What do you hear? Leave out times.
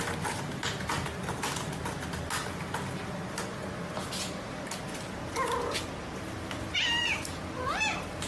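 Domestic cat meowing, about seven short meows that rise and fall in pitch: two soft ones early.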